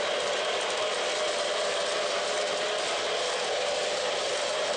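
O-gauge model train running on three-rail track: a steady mechanical rattle and whir of metal wheels and motor gearing.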